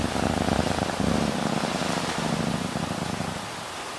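A cat purring faintly in pulses under a second long. The purr fades out near the end.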